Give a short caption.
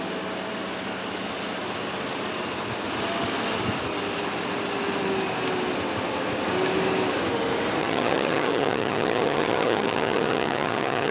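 MAN truck's diesel engine running as the tractor unit drives a loaded tipper semi-trailer over gravel.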